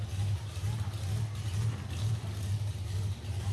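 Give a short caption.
Monster truck engine running with a deep, steady drone that swells and eases, over crowd noise in a large arena.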